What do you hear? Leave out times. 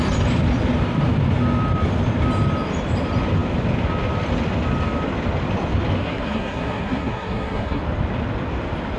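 Belgian electric multiple unit passing and pulling away, its traction motors giving a steady hum and its wheels rumbling on the rails. The sound grows louder.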